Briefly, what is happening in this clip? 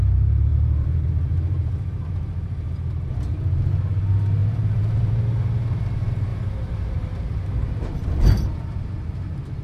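Sports car engine running while driving, a steady low engine note for the first two-thirds.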